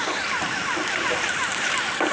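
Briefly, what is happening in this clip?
Beef with tomatoes and onions frying in a pan as it is stirred with a slotted spatula: a steady sizzling hiss.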